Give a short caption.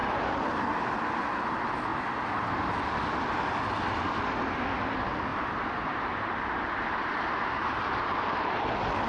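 Road traffic: cars driving past in a steady stream, the tyre and engine noise swelling and fading as each one goes by.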